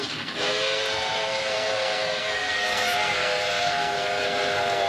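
Steam locomotive whistle blowing: one blast sags in pitch and cuts off just after the start, then a second long, steady blast sounds through the rest, over the steady running noise of the train.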